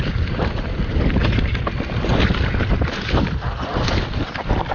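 Heavy wind buffeting the microphone over an irregular rumble from an enduro motorcycle riding a trail.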